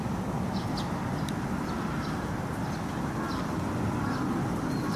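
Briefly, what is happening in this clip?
Outdoor pond-side ambience: a steady background rush, with short high bird chirps scattered throughout.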